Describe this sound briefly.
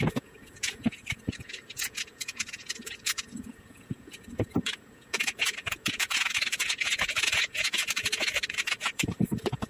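Steel bed frame parts being handled and fitted together: scattered clinks and knocks of metal rails and bolts, with a few louder knocks.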